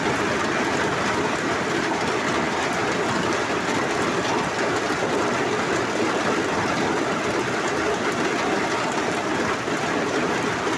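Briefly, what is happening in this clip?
Heavy rainstorm: a dense, steady hiss of pouring rain, heavy enough to drown out talk.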